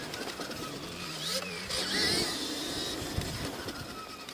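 Electric dirt bike being ridden hard over a rough motocross track: the motor's whine rises and falls in pitch with the throttle, with a sharp knock a little over three seconds in.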